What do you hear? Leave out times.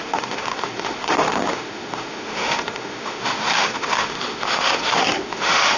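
A paper Priority Mail envelope being slit open with a butterfly knife: scattered sharp clicks and taps, with the paper crinkling and rustling as it is cut and handled.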